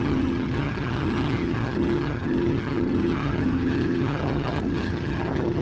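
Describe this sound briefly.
Single-cylinder four-stroke dirt bike engine running under way, its note stepping up and down several times with throttle and gear changes.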